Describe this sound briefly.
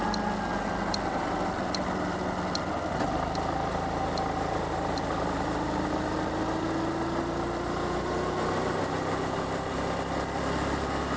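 Honda Cross Cub 110's small single-cylinder four-stroke engine running on the move, heard from the rider's seat.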